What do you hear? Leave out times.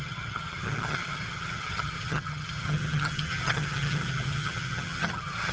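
Tour speedboat's engine running hard over choppy water, with rushing water and heavy spray.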